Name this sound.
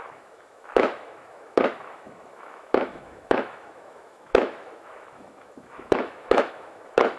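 fireworks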